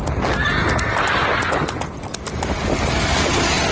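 A pony pulling a cart, its hooves clip-clopping in an irregular run of sharp knocks. A rush of noise builds near the end.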